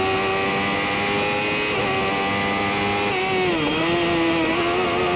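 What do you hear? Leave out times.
Proto CM TracKing hillclimb racing prototype's engine running hard at high revs, heard from inside the cockpit. The pitch holds high through long pulls and dips briefly several times before climbing again.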